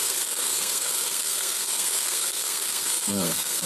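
Sliced onions, green peppers and garlic sizzling steadily in oil in a Ninja Foodi's ceramic pot on sear/sauté mode. A person's voice is heard briefly near the end.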